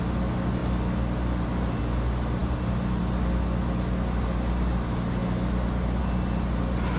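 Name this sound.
car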